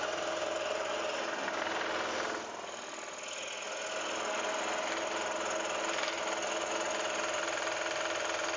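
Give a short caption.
Scroll saw running, its number 7 PS Wood Super Sharp blade cutting steadily through a wooden board along a curved interior line.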